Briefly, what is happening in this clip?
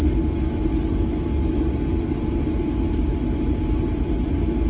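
Cabin sound of a Boeing 737-900 taxiing: a steady low rumble from its CFM56-7B engines at taxi power and the wheels rolling over the pavement, with a thin steady whine above it.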